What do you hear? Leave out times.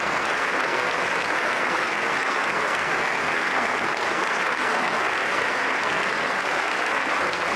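Sustained standing ovation: a large audience applauding steadily in a big hall, without a break.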